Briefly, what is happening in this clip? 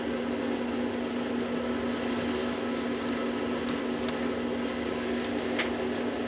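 Steady machine hum from an appliance in the room.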